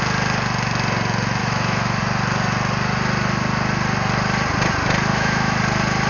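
Riding lawn mower's single-cylinder Briggs & Stratton engine running steadily under load as the mower crawls through mud, with a brief dip about four and a half seconds in.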